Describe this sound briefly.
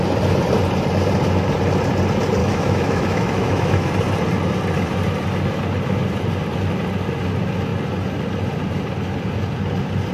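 Yanmar rice combine harvester's diesel engine running steadily under load while it harvests. It grows slowly fainter.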